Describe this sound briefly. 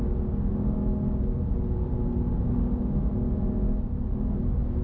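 BMW M4's twin-turbo straight-six engine heard from inside the cabin under hard track driving, the revs climbing and falling as it accelerates and lifts.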